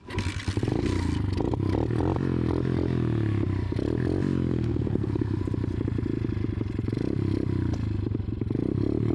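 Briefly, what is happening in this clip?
Pit bike engine running with revs rising and falling as it is ridden.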